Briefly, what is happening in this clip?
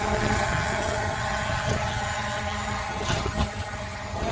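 DJI Mavic Air 2 quadcopter hovering.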